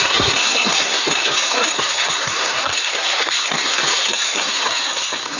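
Footsteps splashing and sloshing through shallow water, with dry alder brush and grass rustling and scraping along the walker's body, in an irregular stream of small splashes and crackles.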